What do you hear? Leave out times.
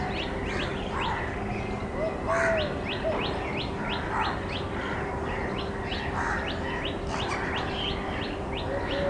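Male purple sunbird calling: short sharp chirps and quick runs of twittering notes, repeated throughout. Behind them are harsher calls of other birds and a steady low hum.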